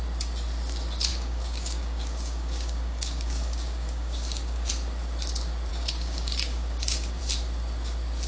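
A mandarin orange being peeled by hand: scattered short, crisp tearing and crackling sounds of the peel coming away, over a steady low hum.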